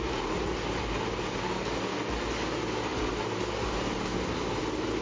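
Tracked horizontal wood grinder running under load: a steady, dense mechanical noise of its engine and the grinding of logs on the infeed conveyor.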